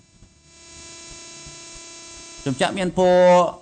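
Steady electrical hum with a constant hiss on the narration microphone, the hiss growing louder about a second in. A man's voice draws out a word near the end.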